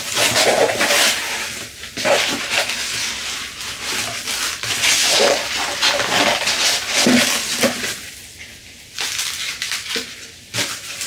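Tissue paper and packing material rustling and crinkling in irregular bursts as small wrapped bundles are pulled out of a cardboard box and set down on a wooden table, with a few soft knocks and a short lull about eight and a half seconds in.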